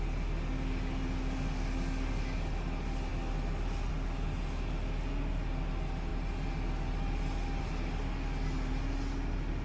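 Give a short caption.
Volvo EC950E crawler excavator's diesel engine and hydraulics working steadily as it digs and swings its loaded bucket.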